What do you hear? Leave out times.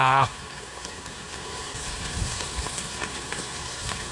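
Whole webfoot octopus (jjukkumi) deep-frying in a pot of hot oil, a steady crackling sizzle with a few sharper pops.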